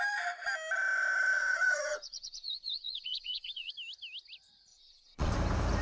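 A rooster crowing for about two seconds, followed by a small bird's rapid run of chirps that dip in pitch. About five seconds in, a loud, steady engine-like noise with a low hum starts suddenly.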